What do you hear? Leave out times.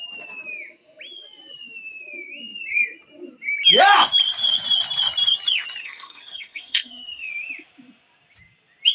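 A pigeon fancier whistling repeatedly to his flock.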